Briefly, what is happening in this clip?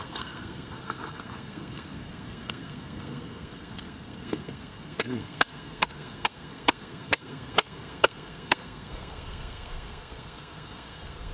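Knife cutting into a stingray's flesh and cartilage.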